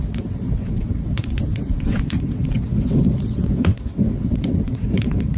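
Small campfire of kindling and split wood crackling faintly, with scattered irregular pops and two sharper snaps, about two and a half and three and a half seconds in.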